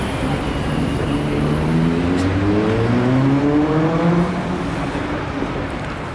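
Road traffic, with one motor vehicle accelerating: its engine note rises steadily for about three seconds, starting about a second in, then fades back into the general traffic noise.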